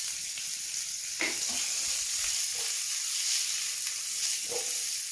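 Diced white onions and green bell pepper sizzling steadily in a little hot oil in a nonstick frying pan as they are stirred, with a couple of short knocks against the pan about one and a half and four and a half seconds in.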